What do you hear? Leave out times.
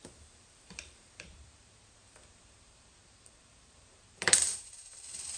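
Small metal hardware for the CNC gantry being handled on a tabletop.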